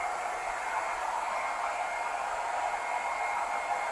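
Hand-held hair dryer blowing steadily, with a thin high whine from its motor, used to blow loose hair clippings off a freshly clipped head.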